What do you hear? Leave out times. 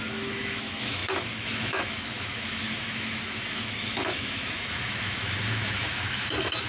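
A metal spoon clinking and knocking against a frying pan as beef and onions in sauce are stirred: about twenty sharp clinks at irregular intervals, with a lull late on. Under them runs the steady bubbling of the simmering sauce.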